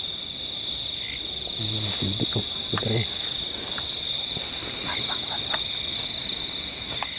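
Steady, high-pitched chorus of night insects such as crickets, with a faster pulsing trill layered above it. A few faint clicks come through.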